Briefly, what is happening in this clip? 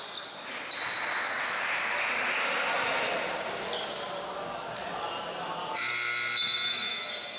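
A basketball bouncing on a gym court amid the overlapping voices of players and spectators, all echoing in a large hall, with two stretches of louder crowd noise.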